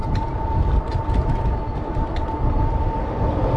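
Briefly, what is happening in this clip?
Wind rushing over the microphone and the rumble of tyres rolling on an asphalt path, heard from a moving bicycle.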